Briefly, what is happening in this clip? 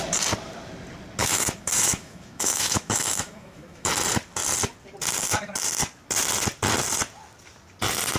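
Stick arc welding on a square steel bar frame: the electrode arc crackles and sputters in many short, stop-start bursts.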